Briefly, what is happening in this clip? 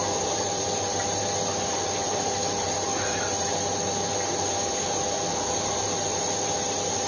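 A steady hum made of several held tones under an even, high-pitched hiss, unchanging throughout.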